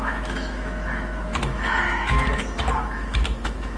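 Typing on a computer keyboard: faint, irregular key clicks as an email address is typed out.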